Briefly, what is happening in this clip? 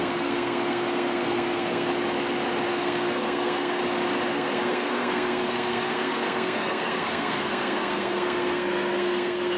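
Heavy diesel truck engine running in a steady drone at an even pitch, over a constant hiss.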